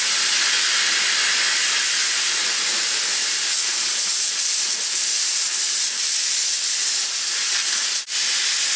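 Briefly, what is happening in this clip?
Harbor Freight plasma cutter cutting through a steel I-beam flange, its arc and air jet giving a loud, steady hiss.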